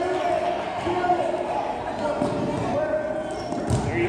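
A basketball bouncing on a hardwood gym floor, with one sharp bounce just before the end, over spectators' chatter.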